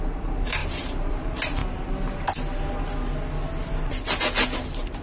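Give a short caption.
Small kitchen knife cutting potatoes on a granite countertop.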